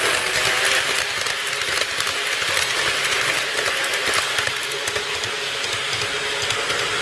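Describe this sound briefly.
N-gauge model trains running on the layout's track: a steady rolling hiss with rapid fine clicks from the wheels and rail joints.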